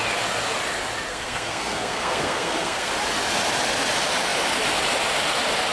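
Steady rush of small waves washing onto a sandy beach, with wind buffeting the microphone; the rush swells a little just past the middle.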